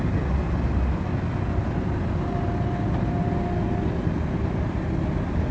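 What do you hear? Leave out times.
Steady low rumble of a car ferry's engines as it comes alongside the dock.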